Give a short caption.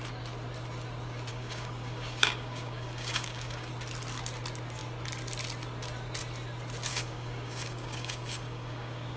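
Aluminium highlighting foil crinkling and crackling in irregular clicks as hair colour is brushed on and the foil is folded.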